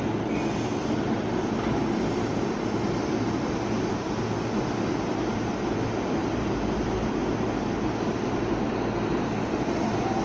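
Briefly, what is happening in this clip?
JR East E233-series electric commuter train at a station platform: steady rumble and hum of the train standing and slowly pulling away.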